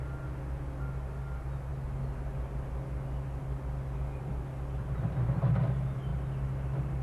Glorieta, NM, so called USA - GLORIETA morning